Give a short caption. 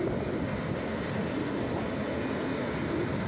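Airbus A220-300's Pratt & Whitney PW1500G geared turbofans running at taxi power while the jet turns on the apron: a steady, loud jet whoosh and rumble that wavers slightly in pitch as the aircraft swings around.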